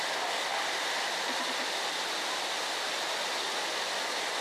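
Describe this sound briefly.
Hydraulic excavator working at a distance: a steady mechanical rumble and hiss.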